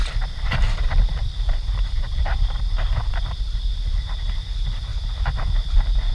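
Footsteps wading through a shallow creek, with irregular splashes and the rustle of grass brushing past. Behind them runs a steady high-pitched chorus of night insects.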